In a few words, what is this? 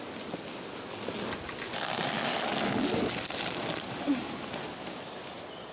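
rustling leaves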